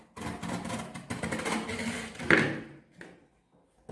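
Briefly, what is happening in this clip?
Utility knife blade cutting through the cardboard of a shoebox lid: a run of rasping, scraping strokes with a few sharper peaks, broken by short pauses.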